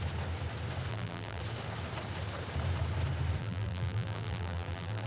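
Steady low rumble and hiss of a vehicle in motion, heard from inside the cabin.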